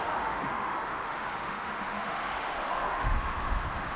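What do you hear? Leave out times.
Tram running along its track: steady rolling noise of steel wheels on rails over a low rumble.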